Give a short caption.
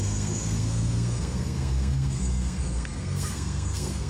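Street traffic on wet roads: a steady low engine rumble from passing cars and buses, with tyre hiss on the wet surface.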